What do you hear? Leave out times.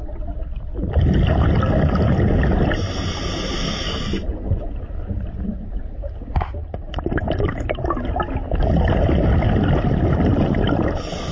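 Scuba diver breathing through a regulator underwater.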